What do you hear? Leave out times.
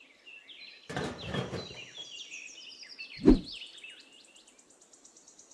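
Small plastic model parts being handled and fitted together.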